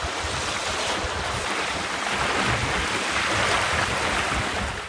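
Wind buffeting the microphone and water rushing along a small sailing dinghy's hull in a strong breeze. The sound fades away near the end.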